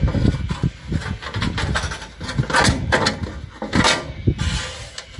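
A gas geyser's black plastic control-box cover being pulled off the unit and handled: scraping and rubbing with a few sharp knocks and clicks, the loudest about two and a half and three and a half seconds in.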